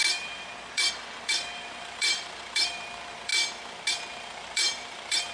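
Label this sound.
crossing bell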